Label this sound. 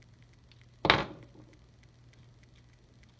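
handling noise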